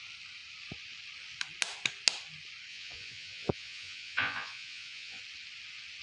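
Soya keema sizzling steadily in a hot pan over a high gas flame. A few sharp clicks and knocks come about two seconds in and again near four seconds.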